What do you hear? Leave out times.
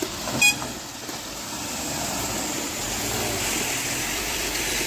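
Diesel engines of heavy goods trucks crawling past at low speed, a steady low rumble that grows louder as a truck comes close.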